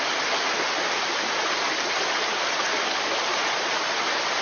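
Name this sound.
rain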